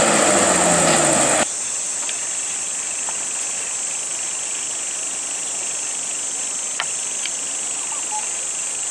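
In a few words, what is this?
insects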